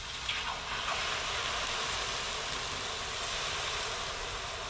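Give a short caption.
Water poured in a steady stream into a hot wok, splashing onto the fried meat and hissing as it hits the hot metal and turns to steam.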